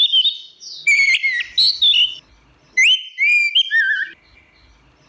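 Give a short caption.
Orange-headed thrush (anis merah) singing.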